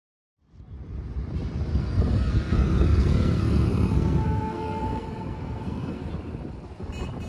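Road noise of a moving vehicle: a steady noise heavy in the low end that fades in about half a second in.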